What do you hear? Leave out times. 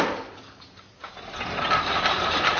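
Floor jack being let down and pulled out from under a golf cart.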